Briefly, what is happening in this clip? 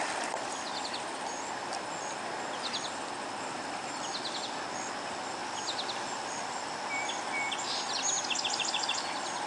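Hippopotamuses in a muddy river splashing and churning the water in irregular bursts, over a steady high chirring of insects.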